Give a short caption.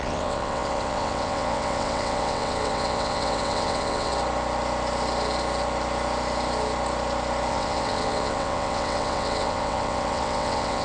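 Electric angle grinder grinding steel chainsaw felling dogs in short repeated passes, over the steady running of a Champion portable generator's engine.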